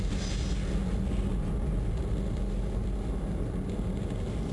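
Static test firing of a Saturn V first stage, its five F-1 rocket engines burning together with a loud, steady low rumble.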